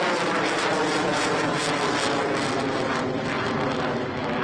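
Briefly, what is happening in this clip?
McDonnell Douglas F/A-18 Hornet's twin General Electric F404 jet engines running loud in afterburner as the jet climbs away.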